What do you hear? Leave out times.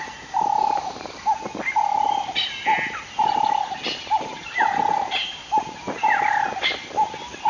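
Bush birdsong.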